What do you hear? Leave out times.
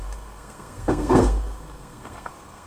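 Movement noises.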